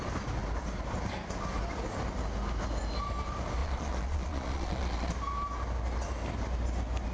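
Covered grain hopper cars of a freight train rolling past: a steady rumble of steel wheels on rail, with a few short, high wheel squeals.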